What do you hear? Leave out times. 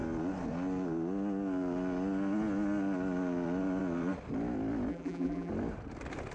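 Enduro motorcycle engine pulling hard up a steep loose dirt hillclimb, heard close from the rider's own bike, its note wavering with the throttle.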